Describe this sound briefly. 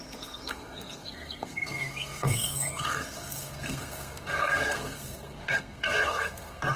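A wooden spatula stirring and scraping coriander seeds in a clay pan as they dry-roast, with the dry rattle of the seeds in irregular strokes.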